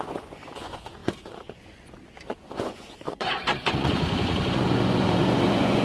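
Scattered footsteps and knocks as a person climbs into a Can-Am side-by-side, then about three and a half seconds in its engine starts and runs steadily as the vehicle pulls away.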